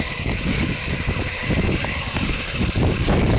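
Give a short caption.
Electric RC buggies driving on asphalt, an FTX Vantage towing a Maverick ION XB by a stick: motor whine and tyre noise under a loud, uneven rumble on the microphone.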